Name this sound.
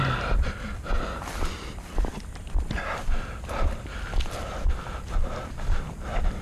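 footsteps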